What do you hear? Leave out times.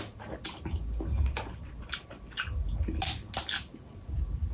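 King crab leg shell being cracked and pulled apart by hand: a handful of sharp snaps.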